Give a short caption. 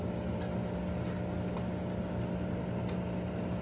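Nespresso milk-carafe coffee machine at work.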